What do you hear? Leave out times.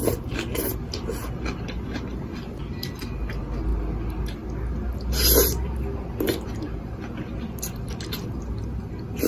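A person slurping and chewing liang pi, wide cold wheat noodles, eaten with chopsticks. A few short slurps stand out.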